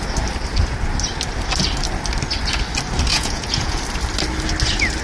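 A bulldog puppy's paws and claws tapping on a wet, ribbed pickup-truck bed liner as it walks about, in scattered, irregular taps.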